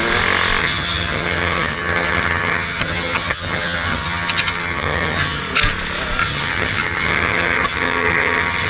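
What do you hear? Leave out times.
Dirt bike engine revving up and down as the bike is ridden over a dirt track, with wind buffeting the helmet camera's microphone.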